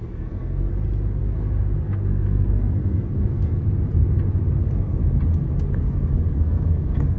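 Low rumble of a car driving, heard from inside the cabin, growing louder about half a second in as the car picks up speed.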